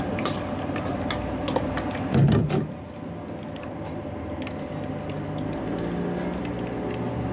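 Metal tongs clicking against a steel bowl of batter and the deep fryer as battered banana pieces are dipped and dropped into the oil, over a steady sizzle of frying. A louder clatter comes about two seconds in.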